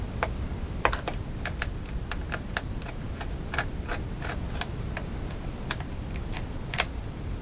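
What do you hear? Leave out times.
Small, irregular clicks and ticks of a small Phillips screwdriver working screws out of a hard plastic case.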